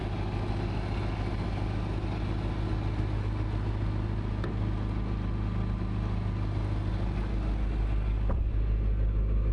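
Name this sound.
truck engine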